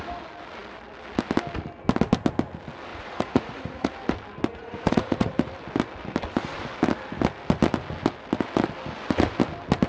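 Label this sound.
fireworks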